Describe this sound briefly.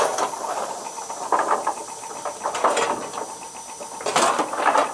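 A steel coal shovel scraping into a pile of coal on a steam locomotive's steel footplate as the fireman fires the engine.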